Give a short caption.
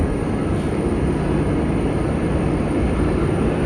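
Underground metro platform ambience.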